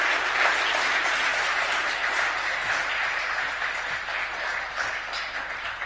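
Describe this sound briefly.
Audience applauding.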